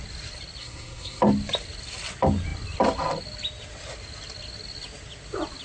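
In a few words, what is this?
bamboo poles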